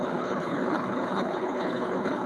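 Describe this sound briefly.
Lead chain (lead core rope) machine running: a steady mechanical hum with a light, fast ticking.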